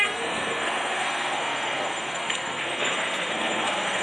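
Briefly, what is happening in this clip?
Steady traffic and tram noise at a tram stop.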